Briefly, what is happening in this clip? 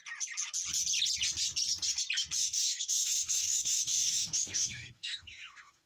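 A flock of budgerigars chirping and chattering in bursts.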